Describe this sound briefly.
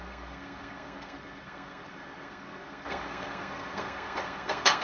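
Steel body panels and hinge pins of a go-kart being handled and fitted.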